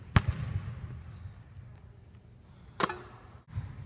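A basketball bouncing on a hardwood gym floor, each impact a sharp bang with an echoing tail. The loudest comes about a third of a second in, another near three seconds, and a duller one just after it.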